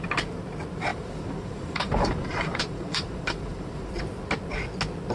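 Small wooden jigsaw pieces clicking and tapping against each other and the table as they are picked up, slid and fitted, about a dozen light irregular clicks.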